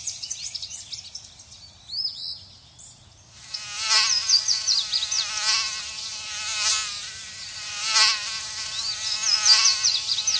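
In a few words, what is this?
mosquito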